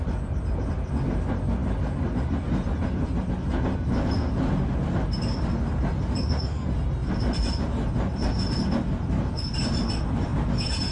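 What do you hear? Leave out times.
Sydney O-class electric tram running along the track, heard from inside its wooden cab: a steady low rumble of wheels and motors.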